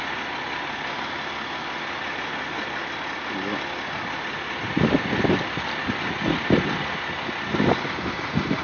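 Utility bucket truck's engine idling steadily. From about halfway, irregular low thumps and rumbles join in.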